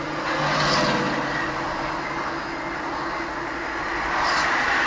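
A car driving: steady engine and tyre noise.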